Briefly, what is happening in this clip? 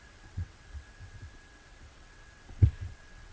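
A few faint, low, muffled thumps at uneven intervals.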